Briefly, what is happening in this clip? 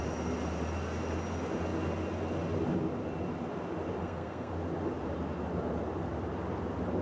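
Boeing 757 twin jet engines at takeoff power as the airliner climbs out, a loud continuous rumble with a steady low drone and a thin high whine over it.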